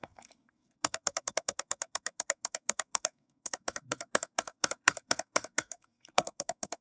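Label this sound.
trackball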